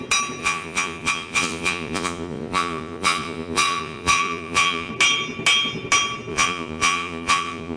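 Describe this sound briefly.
Hand hammer striking a red-hot railroad spike on an anvil, forging out the knife blade.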